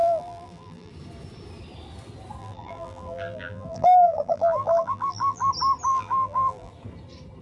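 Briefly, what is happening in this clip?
Zebra dove (Bangkok perkutut) cooing: about five phrases, each opening with a loud note and running on in a quick string of soft, evenly repeated coos.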